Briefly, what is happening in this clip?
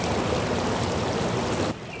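Shallow creek water running and rippling over rocks.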